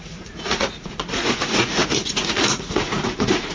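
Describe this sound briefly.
Unpacking a laptop by hand: a cardboard box being handled and a plastic protective sleeve crinkling and tearing as it is pulled off, with a few sharp knocks and clicks along the way.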